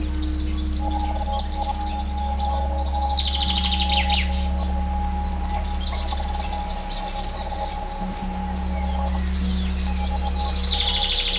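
A steady ambient drone with bird chirping layered over it: two clusters of quick high trills, about three and a half seconds in and again near the end.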